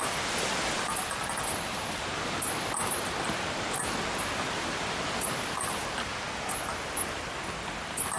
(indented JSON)
{
  "title": "Pirita Beach Tallinn, swings and sea noise",
  "date": "2010-05-21 16:45:00",
  "description": "recording from the Sonic Surveys of Tallinn workshop, May 2010",
  "latitude": "59.48",
  "longitude": "24.84",
  "altitude": "9",
  "timezone": "Europe/Tallinn"
}